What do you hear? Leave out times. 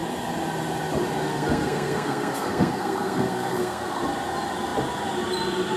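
JR Central 313 series electric train pulling in and slowing, with a steady rolling rumble and a few knocks from the wheels.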